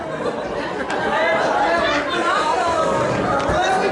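Voices talking over one another in a large hall; speech is the only sound that stands out.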